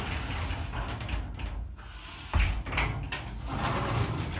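Glass sliding shower door being pulled shut along its track, an uneven sliding noise with a loud knock a little over halfway through and a sharp click just after.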